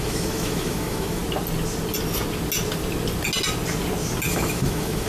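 Light clicks and clinks of cutlery against plates during a meal: a handful of sharp ticks spread through the middle, with a quick cluster of the loudest ones, over a low steady room hum.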